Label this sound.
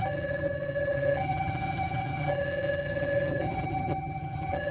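level crossing alarm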